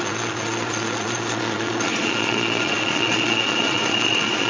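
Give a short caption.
Atlas metal lathe spinning up and running steadily, its motor and gears whirring, while a boring bar cuts the bore of a hexagonal metal part.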